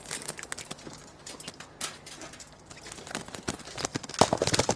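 Footsteps crunching on dry, tilled soil, a run of short crackling steps that grows denser and louder near the end.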